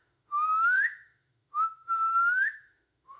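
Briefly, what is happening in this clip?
A person whistling an imitation of the Asian koel's call.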